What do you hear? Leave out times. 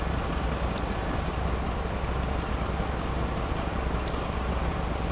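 Class 42 Warship diesel-hydraulic locomotive D832 'Onslaught' idling, its twin Maybach V12 diesel engines giving a steady low drone.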